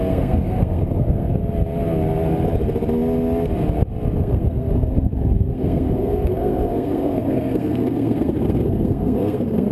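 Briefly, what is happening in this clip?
2005 Yamaha YZ250 two-stroke dirt bike engine running under way, its pitch rising and falling again and again with throttle and gear changes.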